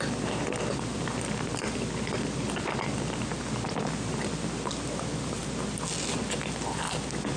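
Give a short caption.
Close-miked eating sounds of Twinkie snack cakes: a bite into the soft sponge cake.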